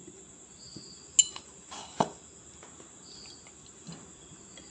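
Insects chirping: a faint, steady high-pitched trill with short chirps every couple of seconds. Two sharp clicks cut through, about one and a half and two seconds in, the first the louder.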